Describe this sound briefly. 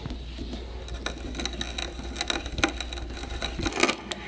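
Spiral auger bit boring through a wooden tenon: a steady crackling, scraping sound of wood fibres being cut and shavings pushed up the bit's spiral.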